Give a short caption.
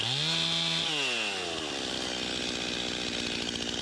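Stihl two-stroke chainsaw running at full throttle, its speed dipping and recovering several times.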